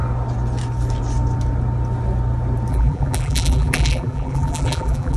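Hands handling an African violet and its clump of peat-based potting soil: a few soft clicks and crackles, most of them about three and a half seconds in, over a steady low hum.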